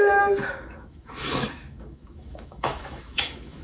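A woman's high-pitched, drawn-out vocal sound without words fades out within the first second. A soft breath follows, then two sharp clicks about half a second apart.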